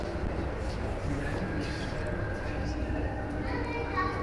HKW, Tiergarten, Berlin, Germany - bittschoen mistergaddafi
a pass by FORMER WEST, a conference and exhibition in the HKW
Deutschland, European Union, March 2013